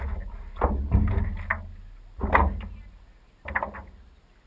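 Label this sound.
paddling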